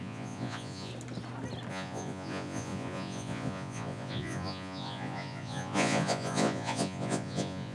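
Horse's hooves cantering on arena dirt, soft irregular hoofbeats, then a run of much louder thuds about six seconds in as the horse takes off and lands over a small jump.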